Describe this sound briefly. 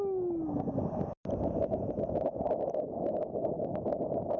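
Strong wind and choppy seawater rushing at the microphone, with scattered small splashes.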